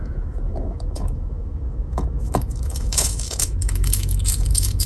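Gold-tone metal necklace with set stones clinking and jingling as it is handled and pulled free of other jewellery: a few faint clicks at first, then a busy run of small metallic clinks from about three seconds in, with a sharp click near the end.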